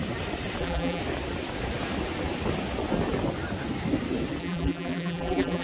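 Wind buffeting the microphone: a steady, uneven low rumble with no distinct events.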